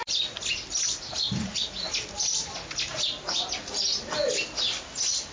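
Small birds chirping, short high chirps repeating about twice a second.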